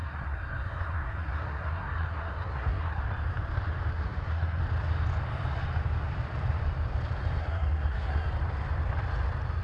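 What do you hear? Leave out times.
Twin radial piston engines of a B-25 Mitchell bomber running at taxi power: a steady, deep rumble.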